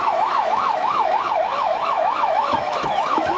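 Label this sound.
siren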